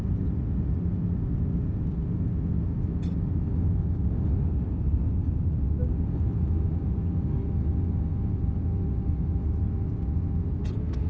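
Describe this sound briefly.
Airliner cabin noise on final approach with flaps extended: a steady rumble of jet engines and rushing air.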